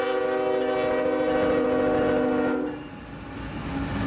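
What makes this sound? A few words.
train horn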